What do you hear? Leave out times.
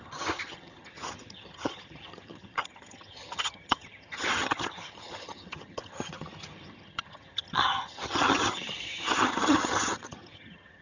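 Thick hand-rolled noodles being slurped and chewed.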